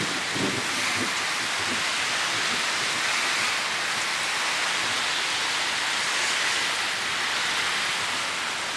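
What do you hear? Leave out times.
Steady heavy rain during a thunderstorm.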